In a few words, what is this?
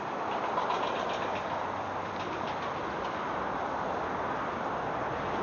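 waterfall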